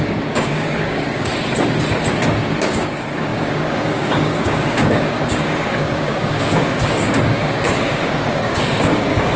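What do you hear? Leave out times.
INT-20 side seal shrink-wrapping machine running: a steady mechanical clatter of conveyors and sealer, broken by frequent sharp clicks and knocks.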